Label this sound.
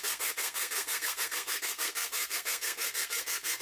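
sanding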